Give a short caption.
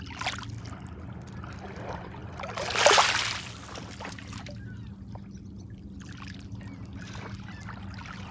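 Small lake waves lapping and washing over a pebble shore.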